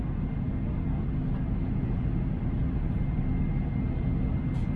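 Steady low cabin noise inside a Boeing 787 airliner, with a constant hum from the aircraft's engines and air system. A brief soft rustle near the end.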